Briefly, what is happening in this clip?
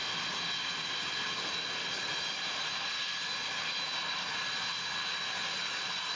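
Antonov An-225 Mriya's six turbofan engines running loud and steady as the aircraft rolls down the runway, a jet roar with high whines on top.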